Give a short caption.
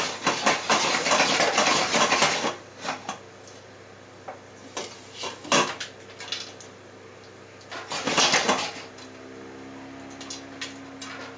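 Popcorn kernels popping in hot oil inside a lidded stainless steel pot, the pops knocking against the pot and its glass lid.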